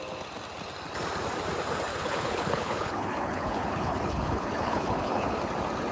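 1-inch-scale live steam Pacific locomotive running along its track: a steady rushing noise, with no distinct tone, that steps up louder about a second in.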